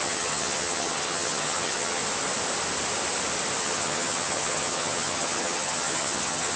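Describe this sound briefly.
Steady rush of a mountain stream flowing over rocks.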